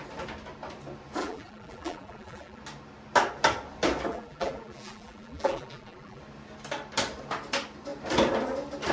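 Plastic bonnet of a Kubota BX2370 compact tractor being worked onto the front of the tractor by hand: a string of plastic clicks, knocks and creaks, busier and louder in the second half.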